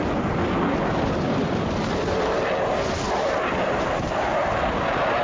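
Loud, steady jet noise from a Eurofighter Typhoon's twin EJ200 turbofan engines as the fighter flies its display.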